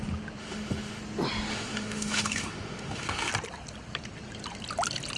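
Water sloshing and splashing as a common carp is slipped from a landing net back into the lake, with scattered small splashes and one sharp tap about three seconds in.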